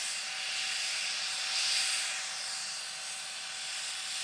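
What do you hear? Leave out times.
MD Helicopters MD 902 Explorer's twin turboshaft engines running on the ground during start-up, rotor turning.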